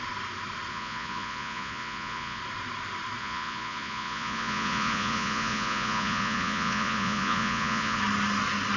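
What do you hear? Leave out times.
Steady turbine hiss and whine of aircraft running on an airport ramp, with a thin high tone.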